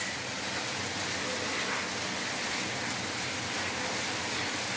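Steady rain falling and splashing onto a wet concrete floor, an even hiss.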